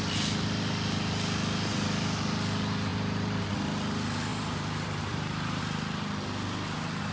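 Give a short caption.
Box truck engine idling, a steady low hum.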